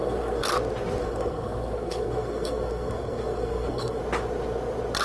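Two shutter clicks from a tethered Canon DSLR, about half a second and five seconds in, over a steady faint hum.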